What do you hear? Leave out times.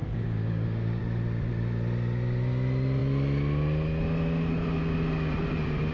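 Yamaha MT-09 SP's inline three-cylinder engine under way.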